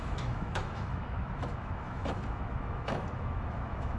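Scattered light clicks and taps of metal parts being handled at a truck's battery under the open hood, the sharpest about three seconds in, over a steady low rumble.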